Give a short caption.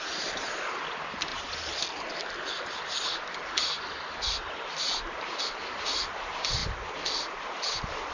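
Steady rush of flowing river water with a regular run of faint high ticks.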